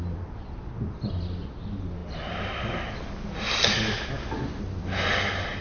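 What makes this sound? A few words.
breathing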